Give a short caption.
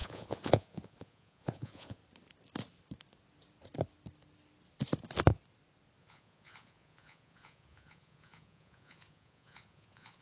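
Plastic Lego Technic parts clicking and knocking as the model is handled and its mechanism worked by hand.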